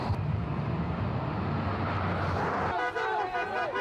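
Road traffic driving past: a car's engine and tyre noise swell as it passes, loudest about two and a half seconds in. It then gives way abruptly to the overlapping voices of a marching crowd.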